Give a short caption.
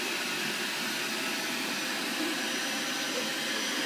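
Vacuum cleaner running steadily as its floor nozzle is pushed over carpet.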